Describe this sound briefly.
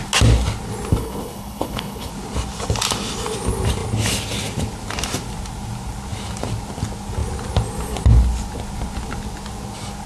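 Utility-knife blade prying and scraping along the seam of a screwless plastic remote-control case.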